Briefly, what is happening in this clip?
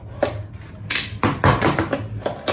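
Fingernails picking and peeling sealing tape off a small cardboard retail box: an irregular run of sharp scratchy clicks and scrapes.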